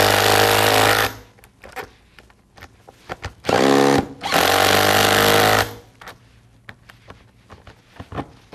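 Power impact wrench running nuts down onto the bolts of Flexco bolt solid plate fasteners in three runs of one to two seconds each. This is the final tightening pass that compresses the plates into the conveyor belt.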